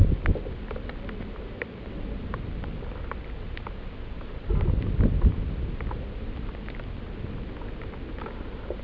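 Wind buffeting the microphone of a high-altitude balloon's payload capsule in flight: a low rumble in gusts, strongest at the start and again about four and a half seconds in, with scattered faint clicks and ticks throughout.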